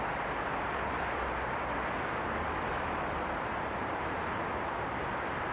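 Steady road traffic noise from a busy city road: a continuous wash of passing cars with a low rumble underneath.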